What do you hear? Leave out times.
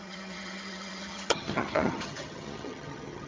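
A steady low hum.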